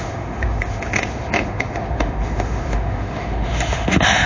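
Handling noise from a phone held close to the body: scattered light clicks and scrapes with clothing rustle, then a louder brushing rustle near the end.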